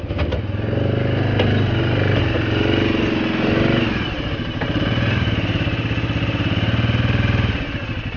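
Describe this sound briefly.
ATV (four-wheeler) engine running and pulling harder as the quad is driven up into a pickup truck bed.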